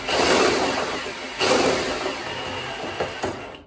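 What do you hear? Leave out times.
Cordless drill spinning the bandsaw vise's lead screw to run the movable jaw closed.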